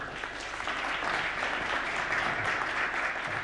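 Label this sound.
audience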